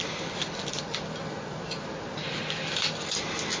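Onion being peeled with a kitchen knife: faint scrapes and crackles of the dry papery skin, with a few sharper clicks near the end.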